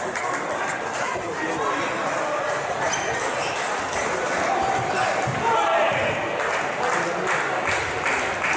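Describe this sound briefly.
Din of a large table tennis hall.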